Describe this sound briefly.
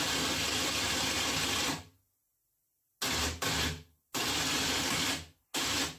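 Electric ATV winch motor running in five separate bursts, each starting and stopping abruptly.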